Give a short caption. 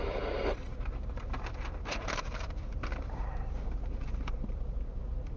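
Car engine idling, heard from inside the cabin as a steady low rumble.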